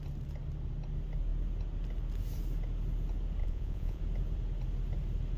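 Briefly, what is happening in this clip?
A car wading slowly through deep floodwater, heard from inside the cabin.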